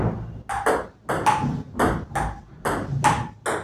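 Table tennis rally: the ball clicks sharply off the table and the paddles, about a dozen hits coming in quick pairs, a bounce then a stroke.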